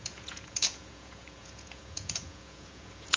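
A handful of faint, irregular clicks and taps from computer input during a pause in a recorded lecture.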